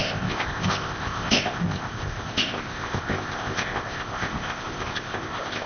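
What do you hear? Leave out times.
Hailstorm: a steady hiss of heavy rain and hail, with frequent sharp cracks of hailstones striking.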